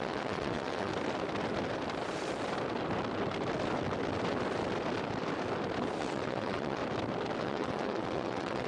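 Wind buffeting the microphone aboard a boat under way, over the steady rush of the boat's engine and the water.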